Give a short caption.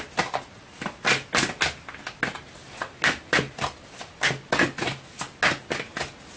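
A tarot deck being shuffled by hand.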